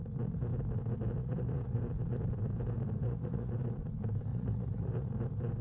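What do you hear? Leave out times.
Steady rumble of wind and road vibration on the microphone of a camera mounted on a moving bicycle.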